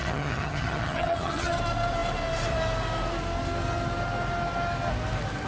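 Brushless electric RC race boat running at speed, its motor giving a steady high whine that holds one pitch and stops about five seconds in.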